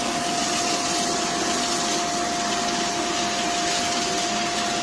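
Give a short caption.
Vacuum cleaner running steadily with a constant tone over its rushing airflow as its floor head picks up dirt from a tile floor.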